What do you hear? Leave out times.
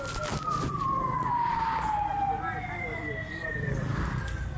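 A siren sweeps quickly up in pitch.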